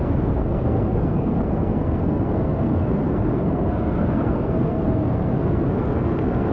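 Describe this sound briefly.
Motorcycle riding at highway speed, heavy wind rush over the microphone with the engine note underneath, climbing slowly and dropping back a few times as it accelerates and shifts gears.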